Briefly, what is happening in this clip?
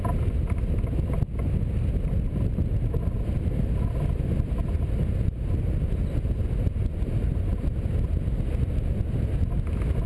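Airflow over a glider-mounted camera's microphone during a hang-glider flight: a steady, loud low rumble of wind buffeting.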